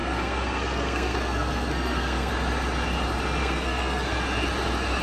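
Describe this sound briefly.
TOS-Kuřim FNK 25A vertical turret milling machine's spindle running steadily at 1800 rpm: an even low hum with a hiss and no knocking or whine, the sign of a spindle in good working order.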